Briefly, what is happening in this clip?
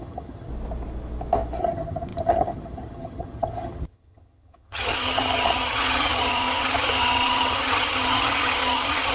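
A spatula scraping and knocking around the inside of a plastic container, working hardened body butter loose.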